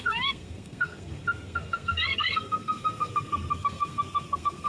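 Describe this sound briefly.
Crakes calling: clusters of short rising notes.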